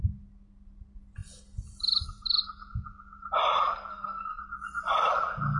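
A steady, high-pitched insect trill sets in about one and a half seconds in, just after two short high chirps. Louder rustling noises come and go three times in the second half.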